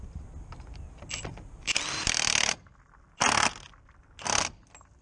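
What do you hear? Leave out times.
Impact wrench running a hub nut onto a front driveshaft.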